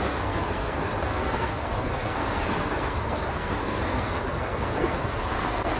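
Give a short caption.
Fast-flowing shallow river rushing steadily over rocks, with wind on the microphone.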